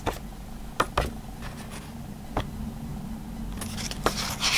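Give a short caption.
Pages of a glossy CD booklet being turned and handled.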